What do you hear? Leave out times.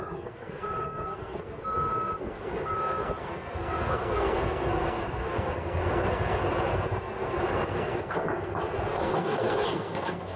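Heavy diesel machinery working: a Cat 980H wheel loader's C15 engine runs steadily under load.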